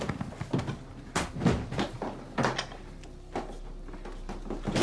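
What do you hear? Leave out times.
Irregular knocks and thuds of doors and cupboards being opened, shut and bumped as a house is searched.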